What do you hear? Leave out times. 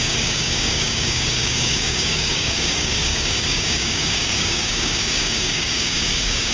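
Belanger Saber SL2 automatic car wash.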